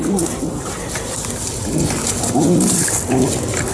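Two dogs play-fighting, with short low growls and the rustle of their bodies in the grass.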